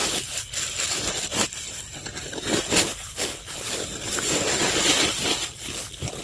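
Irregular crinkling and rustling noise, coming and going unevenly with short gaps.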